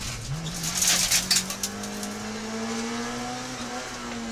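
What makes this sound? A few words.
rally car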